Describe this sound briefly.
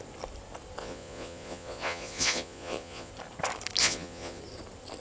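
Close-up eating sounds of a mouthful of instant noodles: several short, sharp slurps as strands are sucked in.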